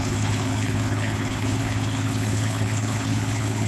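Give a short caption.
Red International Harvester tractor's engine working steadily under load as it drags a weight-transfer pulling sled.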